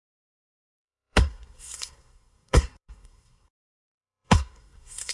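Three heavy whacks about a second and a half apart, each dying away quickly. After the first and last whack a short swish swells up and cuts off sharply, with dead silence before and after.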